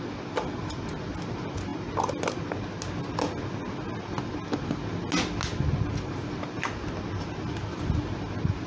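Scattered sharp plastic clicks and taps from handling an LED bulb: its plastic diffuser dome being pressed back onto the housing and the bulb being fitted into a lamp holder. A faint steady hum sits underneath.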